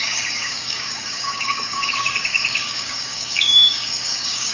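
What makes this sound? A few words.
chirping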